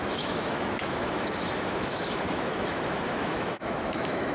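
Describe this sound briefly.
Steady rushing background noise with a few faint, high bird chirps now and then, and a couple of sharp clicks.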